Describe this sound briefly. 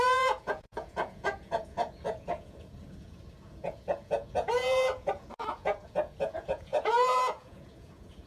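Bangkok (Thai gamefowl) chickens clucking.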